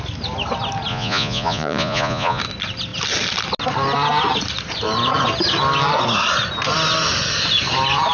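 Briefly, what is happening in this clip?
Chickens clucking over and over.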